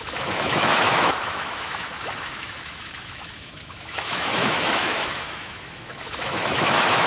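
Ocean surf: three waves break and wash out in turn, each swelling and fading over two to three seconds.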